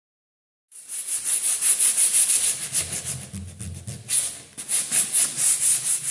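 Hand-held sanding sponge rubbed back and forth over a painted wooden panelled door in quick, even strokes, scuffing the old paint before repainting. It starts about half a second in.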